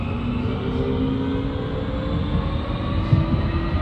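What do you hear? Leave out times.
Amsterdam metro train heard from inside the car as it accelerates away from a station.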